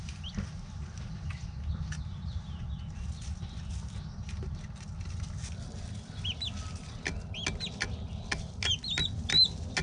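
Turkey poults peeping: short, high chirps, a few at first, then coming thick and fast in the second half, mixed with sharp taps as the poults peck at the tripod. A steady low hum runs underneath.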